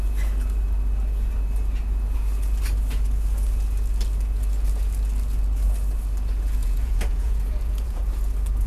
Gare Saint-Lazare, Paris, France - Saint-Lazare station
Taking the train to Rouen in the Paris Saint-Lazare station.